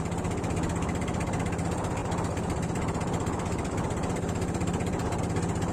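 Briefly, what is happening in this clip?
Engine of a motorized outrigger boat (bangka) running steadily under way, a loud, even drone with a constant low hum that doesn't change.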